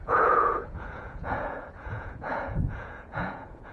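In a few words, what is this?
breathing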